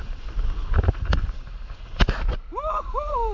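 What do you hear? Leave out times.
Wind buffeting a camera microphone held at water level, with water sloshing and slapping against a stand-up paddleboard and several sharp splashes.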